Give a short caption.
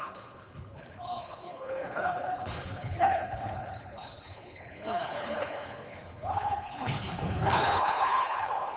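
Volleyball rally in a large, echoing gym: the ball struck several times with sharp smacks, sneakers squeaking on the wooden floor, and players shouting calls.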